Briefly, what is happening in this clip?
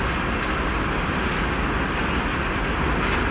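2TE116U twin-section diesel locomotive hauling a freight train on approach, its diesel engines droning steadily and slowly growing louder.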